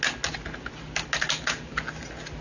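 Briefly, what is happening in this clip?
Plastic parts of a Playmates Legendary Black Lion action figure clicking and knocking as its limbs and panels are moved by hand: scattered irregular clicks.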